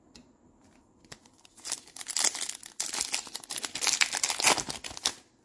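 The wrapper of a 2021 Topps Chrome Tennis card pack being torn open and crinkled by hand: a dense crackling that starts about one and a half seconds in and stops shortly before the end.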